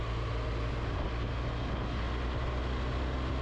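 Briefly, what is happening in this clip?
BMW R1200GS boxer-twin motorcycle engine running at a steady cruise, with wind noise on the microphone; the engine note dips briefly a couple of times as the throttle eases.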